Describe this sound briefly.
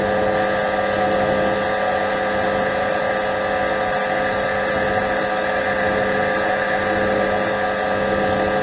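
Metal lathe running under power and cutting a thread into a steel shaft with a single-point tool. The machine's drive gives a steady whine, and a rougher cutting noise comes and goes in stretches.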